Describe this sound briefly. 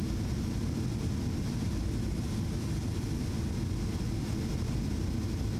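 Steady loud rumble inside the cabin of a Boeing 737-800 on final approach, from its CFM56-7B engines and the airflow over the airframe with flaps extended.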